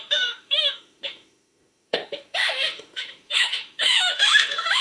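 Squeaky dog toy squeaking again and again as a puppy plays with it: short, high-pitched squeaks in quick runs, a brief pause a little after a second in, then squeaking almost without a break.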